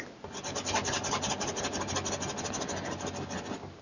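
Paintbrush scrubbing oil paint onto canvas: faint, quick back-and-forth strokes, many per second, from about half a second in until just before the end.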